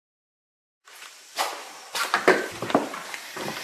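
Dead silence for about a second, then scattered knocks and rustles of someone moving about in a quiet room.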